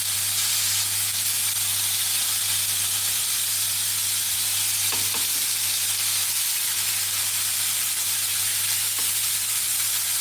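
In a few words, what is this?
sizzling meat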